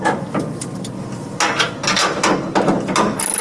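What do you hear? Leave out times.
Socket-wrench ratchet clicking in quick, irregular runs, with metal-on-metal clinks of tools on fasteners under a truck.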